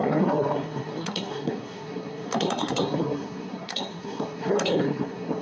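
Computer mouse and keyboard clicks: scattered single clicks at irregular intervals, with three in quick succession about two and a half seconds in.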